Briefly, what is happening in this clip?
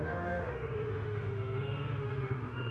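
Snowmobile engine running along a trail, its pitch rising and falling several times as the throttle is opened and eased off.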